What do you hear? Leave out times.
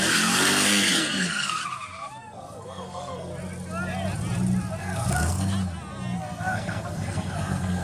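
A car doing burnout donuts.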